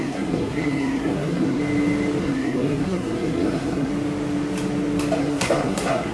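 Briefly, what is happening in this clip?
Steady hum of a running fan motor, with a constant low tone.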